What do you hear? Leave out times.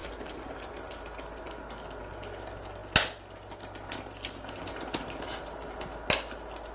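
Boiled, mashed potatoes tipped from a plastic strainer into a pan of simmering gravy, with a few sharp knocks against the pan over a steady low hum.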